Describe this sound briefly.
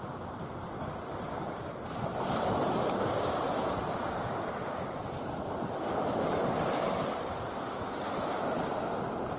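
Small sea waves breaking and washing up a sandy, shell-covered shore.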